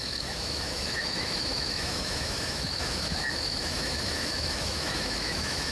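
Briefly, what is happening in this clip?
Night insects, crickets, chirping in a steady high trill, with a low rumble underneath.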